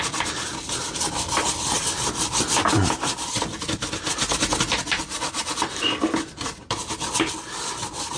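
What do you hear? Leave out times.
Small stiff brush scrubbing the wet plastic housing halves of a DeWalt impact wrench: quick back-and-forth scratchy strokes, with a few sharper knocks as the housing is shifted.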